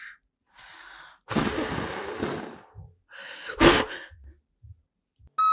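A person blowing out candles on a cake: a long breathy blow about one and a half seconds in, then a second, sharper blow about four seconds in. A short rising whistle-like tone comes just at the end.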